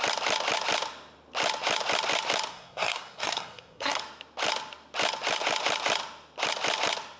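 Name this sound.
airsoft gun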